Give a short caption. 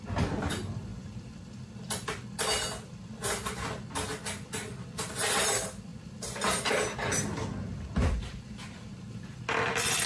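Cookware and utensils being handled in a kitchen: a run of irregular clattering and scraping from pots, lids and spoons.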